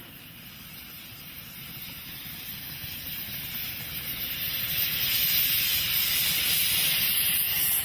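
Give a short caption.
Quarter-scale live steam locomotive venting a jet of steam from the top of its boiler.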